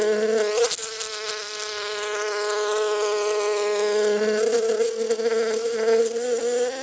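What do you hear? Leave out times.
A bee buzzing in flight: one steady buzzing tone that wavers slightly in pitch.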